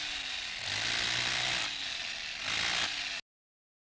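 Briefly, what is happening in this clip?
Corded electric hammer with a pointed chisel pounding the face of a red sandstone block to rough-dress it, a loud harsh rattle in long runs. Between runs the motor briefly winds down with a falling whine.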